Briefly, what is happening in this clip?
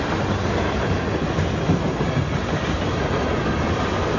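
CN freight train's tank cars rolling past at speed: a steady, loud noise of steel wheels running on the rails.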